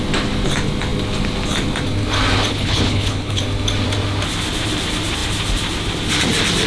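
Barber's scissors snipping through hair: a run of separate snips that quicken toward the middle. In the last couple of seconds, fingers scrub a shampoo-lathered scalp with a steady rubbing.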